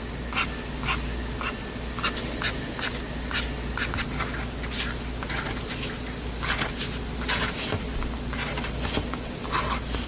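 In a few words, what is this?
fountain pen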